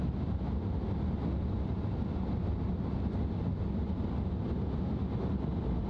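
Steady road and tyre rumble with wind noise inside the cabin of a moving Tesla Model 3 Performance, an electric car, so there is no engine note; it cuts off suddenly near the end.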